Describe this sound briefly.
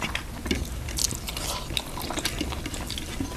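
Close-miked eating sounds of two people eating rice and curry by hand: chewing and mouth sounds, with scattered small clicks as fingers mix rice on the plates.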